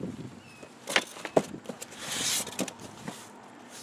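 Packaging being handled: a few sharp knocks and taps as parts and a long cardboard carton are moved in a box, with a brief rustle of packing material about two seconds in.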